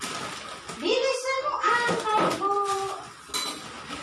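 A high-pitched voice speaks or calls out for about two seconds, starting about a second in, over a rush of watery noise and light kitchen clatter.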